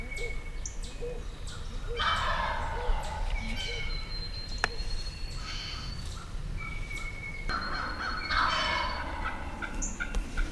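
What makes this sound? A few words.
turkey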